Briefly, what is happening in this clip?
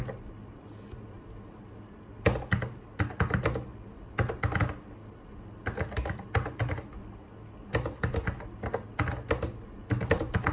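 Typing on a mechanical Apple keyboard.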